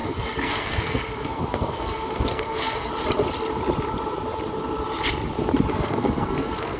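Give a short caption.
Small boat's motor running steadily with a constant hum, with wind buffeting the microphone.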